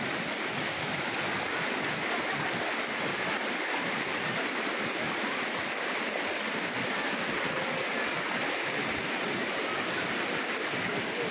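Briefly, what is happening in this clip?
Waterfall pouring down a rock face into a plunge pool: a steady, even rush of falling water.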